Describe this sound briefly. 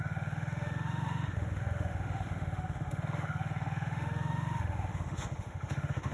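Motorcycle engine running as the bike is ridden, its pitch rising and falling with the throttle.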